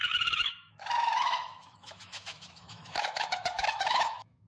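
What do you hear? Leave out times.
Pigs grunting and squealing.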